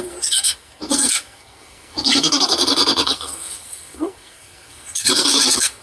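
Nigerian Dwarf goats bleating: a string of short, wavering bleats. The longest lasts about a second, a little over one and a half seconds in.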